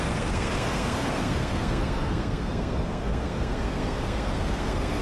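Wind buffeting the microphone: a steady rushing noise with a low, fluttering rumble.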